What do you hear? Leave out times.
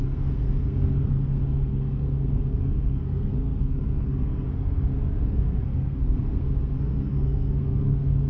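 Steady engine and road rumble heard inside a moving car's cabin: a low, even drone whose pitch holds constant, as when the car runs at a steady speed.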